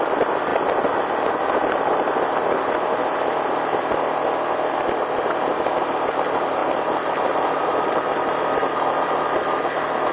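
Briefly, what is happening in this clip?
Yamaha Kodiak 450 ATV's single-cylinder four-stroke engine running steadily while riding, with a constant crackle of tyres on gravel.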